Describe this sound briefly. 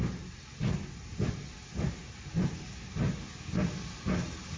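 Steam locomotive passing close by under power: regular exhaust chuffs with steam hissing, growing louder as it comes near.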